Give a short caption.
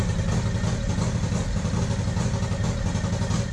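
1994 Harley-Davidson Road King's 80-cubic-inch Evolution V-twin running through a 2-into-1 exhaust, worked on light throttle.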